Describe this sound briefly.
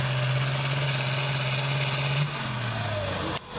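Pro farm class pulling tractor's diesel engine running flat out at high, steady revs under full load, dragging a weight-transfer sled.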